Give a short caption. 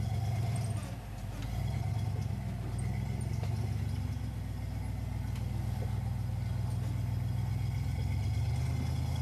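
Engine of a heavily modified Toyota FJ40 rock crawler on big tyres, revving up and down as it crawls over boulders and ledges.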